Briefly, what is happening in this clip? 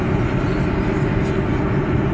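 Steady road and engine noise heard inside the cabin of a moving car, a low, even rumble.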